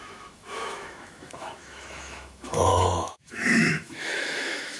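A man breathing hard, with gasps and sighing exhales, the loudest about three seconds in, as he strains to fasten a prong lifting belt.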